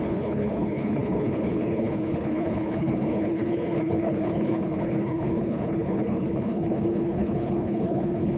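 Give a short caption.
Singapore MRT Circle Line metro train running at speed through a tunnel, heard from inside the front car: a steady rumble with a constant hum.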